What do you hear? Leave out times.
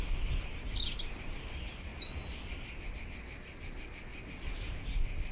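A steady chorus of crickets trilling, with birds chirping now and then through the first two-thirds, over a low rumble that swells at times.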